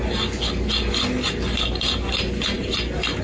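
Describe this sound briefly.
Plastic knob being unscrewed by hand from the threaded bolt of a hospital bed half-rail clamp: faint, irregular small clicks and scraping of plastic and metal parts.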